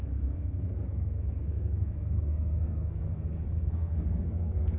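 A bus's steady low rumble of engine and road noise.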